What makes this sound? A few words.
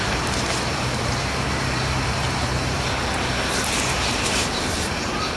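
background noise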